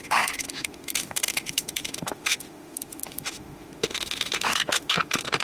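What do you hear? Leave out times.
Small screwdriver working the screws of a metal drive bracket, with scattered light clicks, scrapes and the handling of small computer parts.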